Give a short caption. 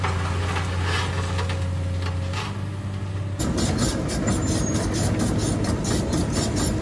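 Heavy vehicle engine running steadily at a low drone.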